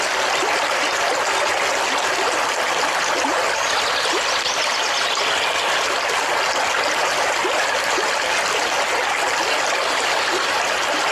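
Steady running water, an even rushing with small short rising blips of bubbling scattered through it.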